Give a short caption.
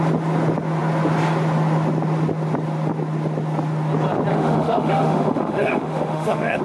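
Ferrari 430 Scuderia Spider 16M's 4.3-litre V8, fitted with a Capristo exhaust, idling steadily.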